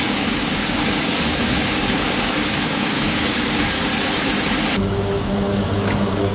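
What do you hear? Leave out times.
KC-130J Super Hercules turboprop engines with six-bladed propellers running. The sound jumps between steady sections.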